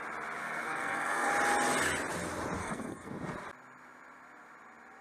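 Land Rover Defender driving past on a gravel road, its sound building to a peak about two seconds in and then fading. It cuts off suddenly after about three and a half seconds, leaving a faint steady hum.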